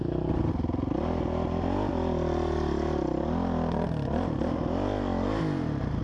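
Honda CRF450R's single-cylinder four-stroke engine running, its revs rising and falling a few times before dropping back to a steady idle near the end.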